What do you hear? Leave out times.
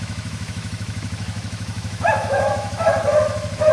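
ATV (quad bike) engine running as it drives around.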